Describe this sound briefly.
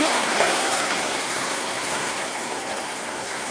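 Ocean surf on a beach.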